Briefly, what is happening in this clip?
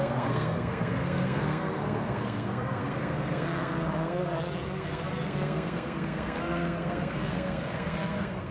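Autocross car engines revving hard on a dirt track, the pitch rising and falling with throttle and gear changes.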